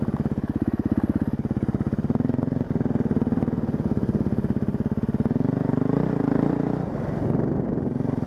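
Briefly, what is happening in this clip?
Husqvarna dirt bike engine running as it is ridden, its pitch stepping up and down several times with throttle and gear changes.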